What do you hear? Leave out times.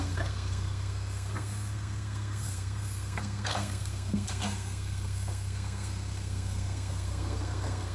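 Diesel engine of a Case 770 backhoe loader running steadily at low revs, with a few sharp knocks and scrapes from the bucket working a gravel pile.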